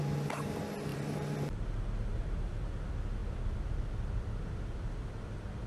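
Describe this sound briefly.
Tour boat's engine running steadily under way, a low drone mixed with water rushing along the hull and wind.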